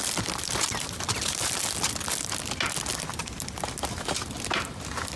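Quail moving about in dry leaf litter and twigs: scattered faint rustling and crackling, with a few sharp clicks.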